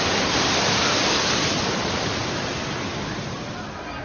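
Water rushing over a small rockwork waterfall, a steady hiss that slowly fades.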